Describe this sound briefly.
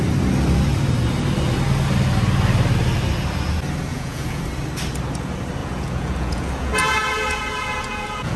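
Road traffic.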